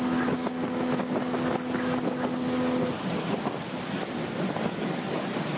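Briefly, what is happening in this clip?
70 hp outboard motor driving a jon boat at speed, running strongly.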